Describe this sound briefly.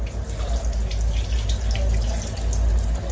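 Water running from a handheld shower head, spraying over a baby monkey and splashing onto a tiled floor. Scattered sharp drips and splashes sound over the steady flow.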